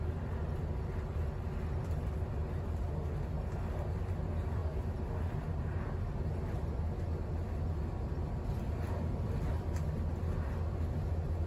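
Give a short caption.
Interior sound of a Scania Enviro 400 double-decker bus under way: its Scania DC9 five-cylinder diesel runs steadily as a strong low drone, mixed with road and tyre rush.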